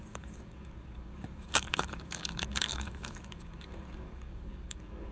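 Plastic bags of oyster-mushroom baglogs crinkling and crackling as they are handled and pulled open by hand, with a cluster of sharp crackles from about two to three seconds in and a single click near the end.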